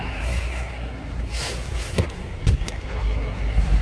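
Background inside a car's cabin: a steady low rumble with two sharp clicks a little over two seconds in, about half a second apart.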